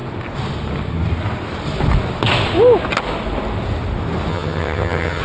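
Ice hockey puck and sticks cracking against the rink boards: two sharp cracks about a second apart, with a brief rising-and-falling cry between them, over steady rink noise.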